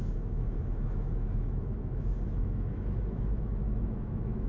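A car driving along a paved road: a steady, loud, low rumble of road, tyre and engine noise.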